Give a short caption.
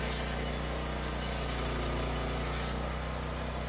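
Wood-Mizer LX25 band sawmill running, its band blade cutting along a rotten hemlock log as the saw head is pushed through.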